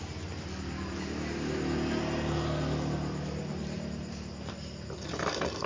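Motorcycle engine idling steadily, running again after a new spark plug cured its breakdown. A few knocks and rattles come near the end, and crickets chirp in the background.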